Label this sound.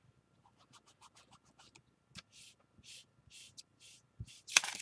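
paper scraping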